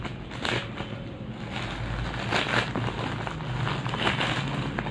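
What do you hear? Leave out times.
Plastic courier mailer bag being torn open and crinkled by hand, with a few sharp crackles of the plastic in among steady rustling.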